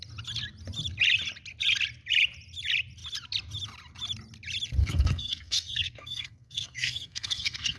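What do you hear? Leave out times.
Budgerigar chick begging with rapid, high-pitched chirps while the hen feeds it beak to beak.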